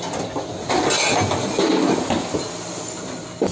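Loose objects clattering and banging about in a ship's cabin as the ship rolls in heavy seas, with two loud crashes a second or so apart. A sharp click comes near the end, then a steady rumble.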